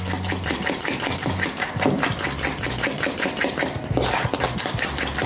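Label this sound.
utensil in bowl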